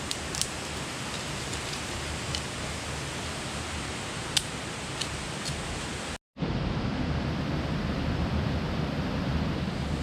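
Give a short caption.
Steady rush of a flowing river or stream, with a few light clicks of twigs being laid in a fire ring.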